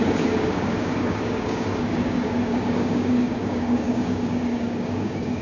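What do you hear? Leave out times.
Passenger train running past along a station platform.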